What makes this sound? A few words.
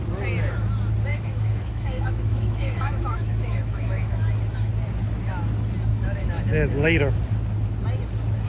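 boat engine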